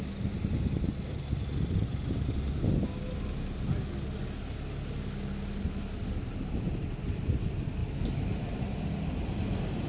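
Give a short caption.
Street traffic noise dominated by double-decker buses idling and creeping in a backed-up queue, a steady low engine hum.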